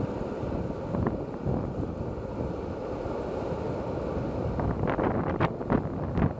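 Wind buffeting the microphone of a camera moving down a street, over a steady low rumble of rolling on asphalt. From about five seconds in, a run of sharp crackles and pops joins it.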